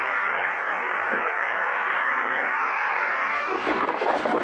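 Steady rushing noise of a passing BNSF freight train. From about four seconds in, rough crackling and low thumps on the microphone join it.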